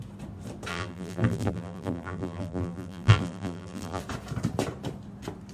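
A Doberman-shepherd cross dog nosing and pawing a rubber basketball around on concrete paving: scattered taps and scuffs of paws, feet and ball, with one sharp thump about halfway through.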